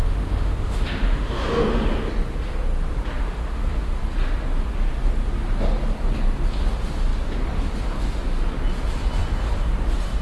unna, main station, under the tracks in a gangway
at the main station on midday - the emptyness of the gangway underneath the tracks, a train passing by, some schoolgirls parloring
soundmap nrw - social ambiences and topographic field recordings
Nordrhein-Westfalen, Deutschland, European Union